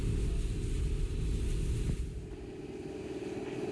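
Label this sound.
hose spray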